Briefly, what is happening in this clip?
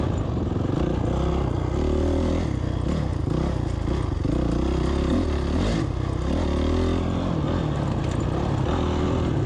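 Honda CRF450 dirt bike's single-cylinder four-stroke engine under race throttle, its revs constantly rising and falling as the rider gets on and off the gas through the woods.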